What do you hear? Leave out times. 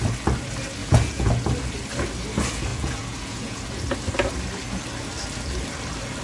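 Spatula stirring chicken pieces in a metal pot, knocking and scraping against the pot over a faint sizzle.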